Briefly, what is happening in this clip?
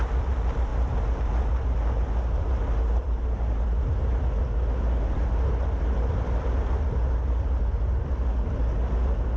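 Steady, loud wind rushing over the camera microphone on a road bike descending fast, at about 50 to 60 km/h, with a deep rumble and the hiss of the tyres on asphalt.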